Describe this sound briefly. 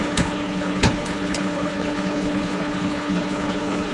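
Steady electrical hum of a running inverter welder and its cooling fan.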